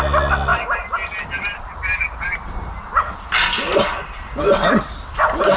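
A cow lows once at the start, then a dog barks repeatedly, short sharp barks about one a second, while cattle are driven along a lane.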